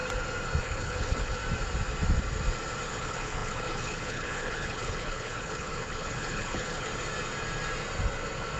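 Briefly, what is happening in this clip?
Electric winch running under load as it reels in its line and drags a stuck car up a rocky wash.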